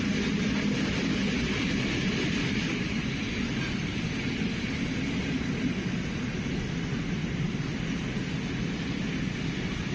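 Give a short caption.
Freight train of blue open-top gondola wagons rolling past.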